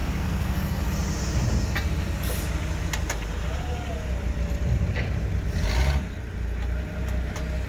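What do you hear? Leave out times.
Gasoline engine of a TUG MA50 baggage tractor running steadily at idle.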